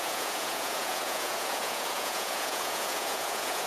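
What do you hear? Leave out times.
Rushing water from travertine waterfalls and cascades: a steady roar of falling water, broken by several abrupt jumps in loudness.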